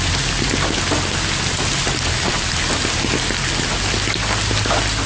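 Rain falling on a surface: an even hiss with scattered ticks of single drops.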